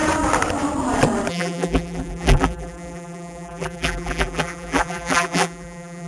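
A series of irregular sharp clicks and knocks, with a close pair a little past two and a half seconds in and a quick cluster of several near five to six seconds in.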